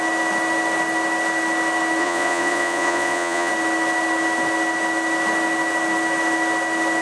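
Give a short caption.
Fume filter unit of a CO2 laser cutter running: a really loud, steady rush of air with several steady whining tones, the highest the strongest.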